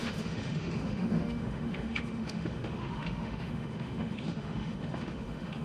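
A person eating a braised chicken leg: scattered faint chewing and mouth clicks, over a steady low hum.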